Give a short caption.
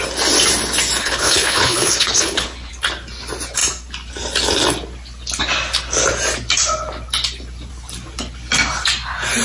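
People eating bowls of noodle soup: wet slurps and chewing, with chopsticks and spoons clicking against ceramic bowls now and then, over a faint steady room hum.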